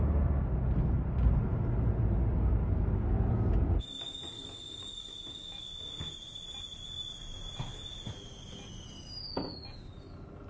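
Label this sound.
film sound effect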